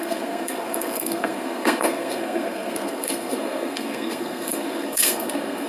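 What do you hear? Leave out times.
Scattered small sharp clicks and taps of metal tweezers and fingers on an opened smartphone's frame and its replacement LCD panel as the parts are handled.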